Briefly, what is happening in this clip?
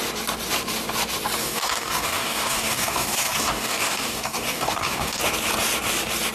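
A folded paper napkin wet with baby oil rubs back and forth over the hard plastic of a 1983 G.I. Joe Skystriker toy jet. The scratchy wiping carries on throughout, with scattered sharp clicks and knocks from the plastic parts being handled.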